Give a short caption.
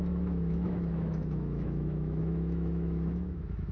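Polaris RZR side-by-side's engine heard from inside the cab, running at a steady pitch.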